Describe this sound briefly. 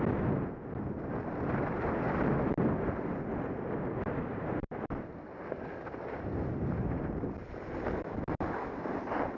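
Wind rushing over the microphone and skis sliding on snow while skiing downhill through telemark turns.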